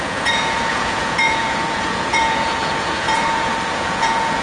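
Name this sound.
train bell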